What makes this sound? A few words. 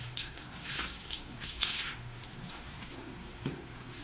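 pepper container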